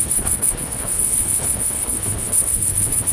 Soundscapes > Nature
Subject : Ambience recording of Gergueil, at the start of "Brame" season (Stags shouting). My uncle saw some that boars digged a fair bit around fields and so I was trying to record that. Date YMD : 2025 September 09 19h53 Location : Gergueil 21410 Bourgogne-Franche-Comté Côte-d'Or France. GPS = 47.23784608300959, 4.822730587340072 Facing NW. Hardware : Zoom H2n with a sock as a windcover. Held up in a tree using a Smallrig magic arm. Weather : Processing : Decoded the RAW MS, removing 1 gain on side channels. Trimmed and normalised in Audacity. Notes : That night, I recorded with 4 microphones around the village.